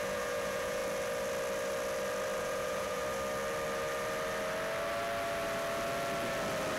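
FPV quadcopter's electric motors and propellers whining loudly as picked up by the onboard action camera, several close pitches drifting against each other, one climbing about four and a half seconds in as the throttle changes, over a rush of air.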